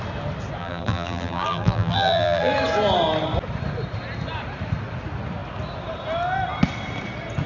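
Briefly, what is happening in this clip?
Sounds of an indoor volleyball match in a large, echoing hall: sharp ball contacts, brief high squeaks from shoes on the court, and players' voices calling out.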